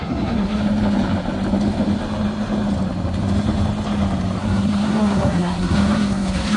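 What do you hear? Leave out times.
Small front-wheel-drive MPV's engine revving hard and held high under load while its front tyres spin and scrabble on loose gravel, losing traction on a steep climb.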